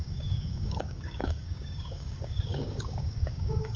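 Black bear eating off the forest floor: irregular crunching and chewing clicks, a couple of them sharp, over a steady low rumble and high hiss. A short high falling note repeats roughly once a second.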